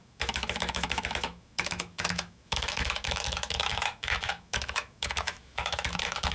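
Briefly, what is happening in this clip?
Fast typing on an Asus ROG Falchion RX Low Profile 65% wireless mechanical keyboard, a dense run of muted key clicks broken by a few short pauses. It has lubed low-profile switches and two layers of damping foam, giving a sound without rattle or ping.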